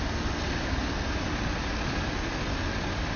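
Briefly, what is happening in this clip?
Steady vehicle noise: engines running and a car passing on the road, a constant rumble without breaks.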